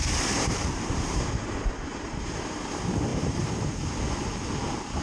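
Wind rumbling on the microphone, with the hiss of a snowboard scraping over hard-packed snow during the first second or so.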